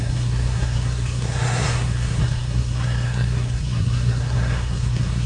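A horse cantering on sand arena footing after landing a jump, its hoofbeats soft under a steady low outdoor rumble; two sharp clicks near the end.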